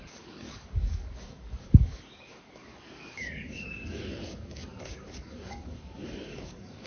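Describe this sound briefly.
Pastry brush bristles stroking beaten egg onto raw dough pastries on a metal baking tray.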